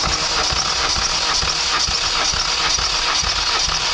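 Kia Rio 1.4-litre G4FA four-cylinder engine turned over by its starter motor with the spark plugs out, for a compression test on the third cylinder. The cranking is steady and even, with a rhythmic beat as the cylinders come up on compression. The gauge builds to about 13 kg/cm², in line with the other cylinders.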